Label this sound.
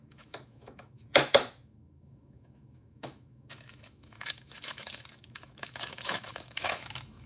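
card pack wrapper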